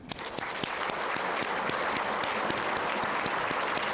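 Audience applauding, swelling up within the first half-second into steady, sustained clapping.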